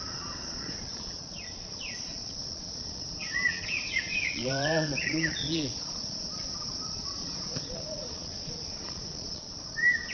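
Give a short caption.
Outdoor riverside sound: a steady high drone of insects with birds chirping in short bursts, and water sloshing as a person wades into a river.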